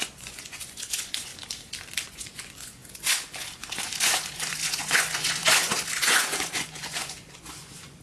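Foil wrapper of a baseball card pack crinkling and crackling as it is torn open and handled, busiest in the middle.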